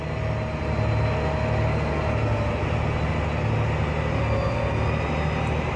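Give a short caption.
John Deere 8260R tractor's diesel engine heard from inside the cab, pulling steadily under heavy load at low speed as a 4-metre subsoiler rips through hard, compacted ground.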